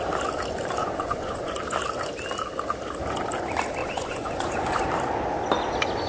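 Outdoor ambience of many small animal calls: a dense chorus of short chirps and croaks over a steady rushing hiss.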